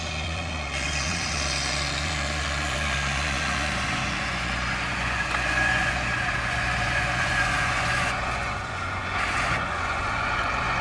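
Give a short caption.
TerraGator 8103 self-propelled lime spreader's diesel engine running steadily under load as the machine drives closer, growing gradually louder.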